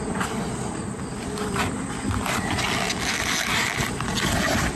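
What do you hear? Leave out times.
Honeybees buzzing faintly around an open hive.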